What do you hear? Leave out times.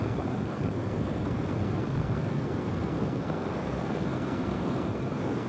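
Suzuki SV650S motorcycle at speed: steady wind rush over the camera microphone.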